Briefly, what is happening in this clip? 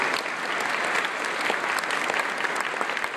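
A large audience applauding.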